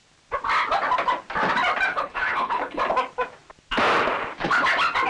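A hen clucking in two rapid, busy runs, the second ending in a short high-pitched squawk.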